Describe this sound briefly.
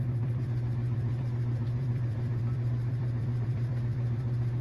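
KitchenAid washing machine running with a steady, unchanging low hum.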